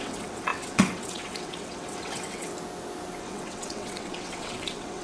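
Two wooden utensils tossing saucy egg noodles in a bowl: faint wet squelches and small clicks, with one sharper click about a second in, over a faint steady hum.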